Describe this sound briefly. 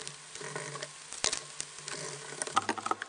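Irregular crackling and sharp clicks of blue painter's tape being pulled, torn and pressed down onto a walnut board.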